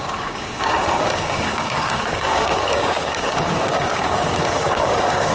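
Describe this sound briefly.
OO gauge model train rolling past on its track, its wheels rattling and clicking over the rail joints. A sharp click.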